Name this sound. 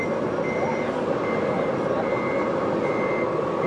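reversing beeper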